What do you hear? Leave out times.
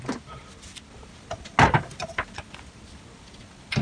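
Sheet-metal parts of a Soviet electric shashlik maker being handled and fitted together: scattered clicks, knocks and rattles of thin metal.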